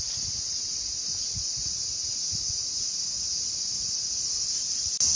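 Insects chirring in a steady high-pitched drone, which jumps suddenly louder near the end.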